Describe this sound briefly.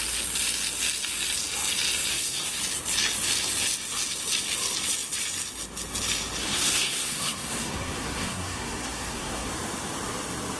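Garden hose spray nozzle hissing steadily, its jet of water spattering on the grass and on a running dog.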